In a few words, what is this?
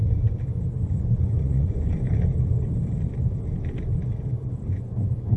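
car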